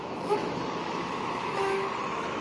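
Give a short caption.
Fire engine running as it pulls away, over steady street traffic noise.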